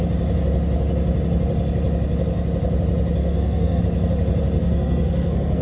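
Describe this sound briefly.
A fishing boat's engine running steadily, an even low drone that does not change.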